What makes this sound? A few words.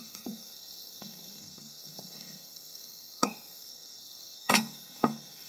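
knife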